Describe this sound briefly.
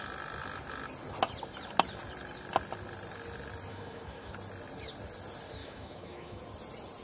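Forest ambience.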